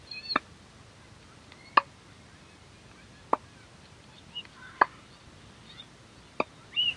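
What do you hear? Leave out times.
Tennis ball being hit back and forth on a hard court.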